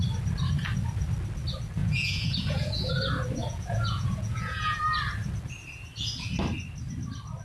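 Small birds chirping and tweeting in short scattered calls over a steady low background rumble, with one sharp click near the end.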